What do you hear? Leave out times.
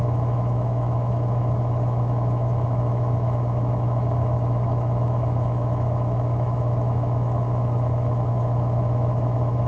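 Steady low hum with running, bubbling water: an aquarium pump running.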